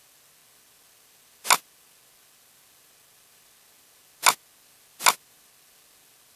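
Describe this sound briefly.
Computer mouse clicks: about fifteen single sharp clicks at irregular intervals, some in quick pairs, with nothing else heard between them.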